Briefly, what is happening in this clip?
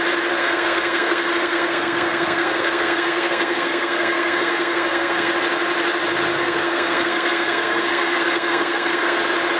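Monarch Model K metal lathe running with a steady hum while its cutting tool takes a facing cut across the flange of a turned arbor, throwing chips.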